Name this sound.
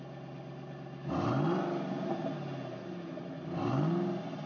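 car engine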